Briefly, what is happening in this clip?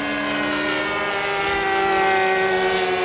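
Radio-controlled model airplane droning high overhead.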